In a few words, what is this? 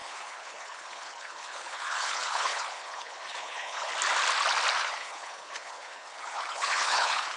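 ocean waves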